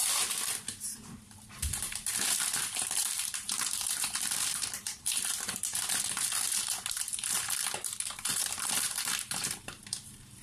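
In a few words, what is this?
plastic bag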